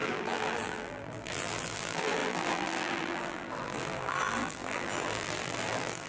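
A series of sharp knocks and thuds at irregular intervals, each with a short echoing tail, in a large bare concrete room.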